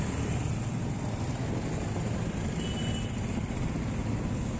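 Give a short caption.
Onboard sound of a motorcycle riding through city traffic.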